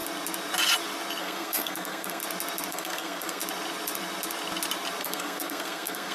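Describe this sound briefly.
Scattered light clicks, taps and small rattles of hand work on a metal can, irregular and unhurried, over a faint steady hum. A few clicks stand out louder.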